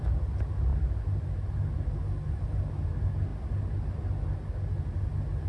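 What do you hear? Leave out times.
Steady low rumble over a faint background hiss, with no distinct event.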